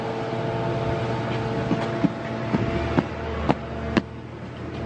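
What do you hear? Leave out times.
A parked car's engine idling with a steady hum, its doors open.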